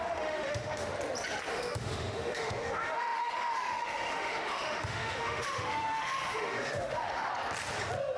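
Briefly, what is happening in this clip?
Basketball bouncing on a hardwood gym floor, with voices of players and spectators echoing through the gymnasium.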